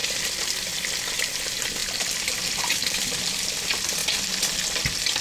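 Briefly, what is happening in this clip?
Sausages, bacon, mushrooms and eggs frying in oil and butter in a pan: a steady sizzle with frequent small crackling pops.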